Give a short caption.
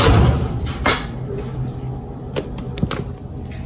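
Kitchen handling sounds.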